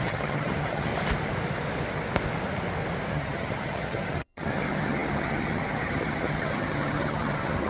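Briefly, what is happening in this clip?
Steady rush of a fast, rocky woodland stream pouring over boulders and through a stone arch.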